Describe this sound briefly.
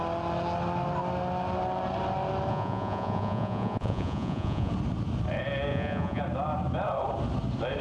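Drag-racing cars accelerating hard down an eighth-mile strip.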